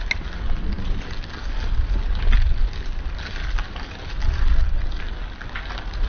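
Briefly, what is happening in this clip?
City street ambience: a low, fluctuating rumble.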